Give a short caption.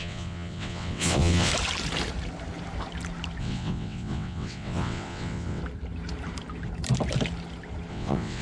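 Sharp knocks and thumps against a small boat's hull and gunwale as a big catfish is handled alongside with a gaff and line, over a steady low hum. About five knocks.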